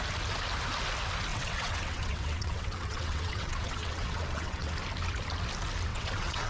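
Small waves washing and splashing against a rock ledge at the water's edge, with a steady low rumble underneath.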